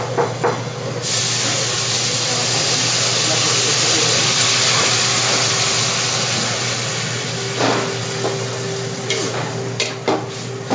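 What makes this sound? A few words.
sizzling vinegar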